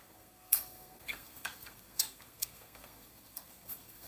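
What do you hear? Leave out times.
Scattered small clicks, taps and rustles of a metal quick-action throttle housing and its steel throttle wire being handled and threaded by gloved hands.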